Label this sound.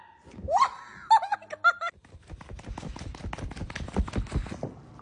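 dog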